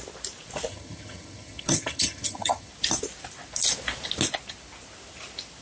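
A metal fork clinking and scraping against a plate as fried potatoes are picked up: a cluster of sharp clicks between about one and a half and four and a half seconds in, the first the loudest.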